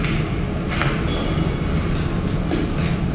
Glauzig Factory Ruin
Glauzig, factory, ruin, salt, sugar, tobacco, DDR, Background Listening Post